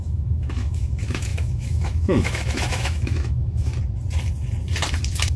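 Crunchy roasted corn nuts being chewed, with sharp crunches and crinkling of a ration packet, over a steady low hum.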